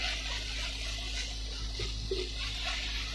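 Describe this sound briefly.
Kimchi and pork belly sizzling steadily in a frying pan while being stirred, with wooden utensils scraping and tapping against the pan now and then.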